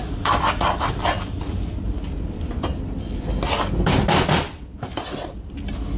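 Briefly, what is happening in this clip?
Spoon scraping and knocking against the inside of a metal pot while stirring a thick, grainy coconut mixture. The strokes are irregular.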